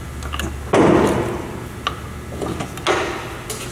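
Metal clanks at the headstock of a large Stanko engine lathe: a sharp clank about a second in, a light click, then another clank about three seconds in, each ringing briefly.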